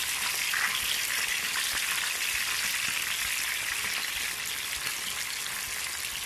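Chicken pieces deep-frying in hot oil, a loud, steady sizzle with small crackles as moisture cooks out of the skin.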